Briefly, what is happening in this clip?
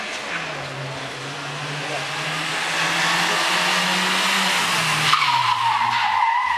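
Rally car engine working hard, its pitch climbing under acceleration and dropping sharply as the driver lifts and brakes several times.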